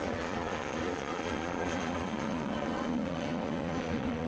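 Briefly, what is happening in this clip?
The twin jet engines of a Jetstar Airbus A320-family airliner running at takeoff thrust as it climbs out.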